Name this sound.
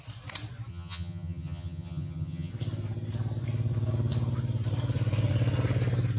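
motorcycle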